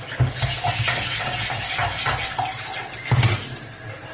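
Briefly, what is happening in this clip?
Kitchen tap running into the sink while an orchid pot is scrubbed with a brush and rinsed under it, with several sharp knocks of pots against the sink.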